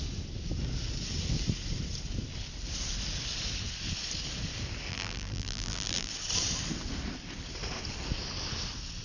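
Wind buffeting the microphone: a steady low rumble with a hiss on top that swells a few times.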